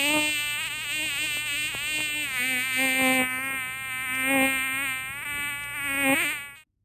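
Buzzing of a flying insect such as a housefly, its pitch wavering up and down as it moves about, then cutting off suddenly near the end.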